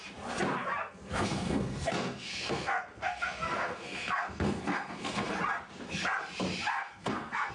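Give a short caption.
Large dark dog barking over and over in quick succession.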